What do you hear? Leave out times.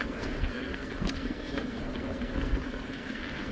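Mountain bike being ridden along a dirt trail.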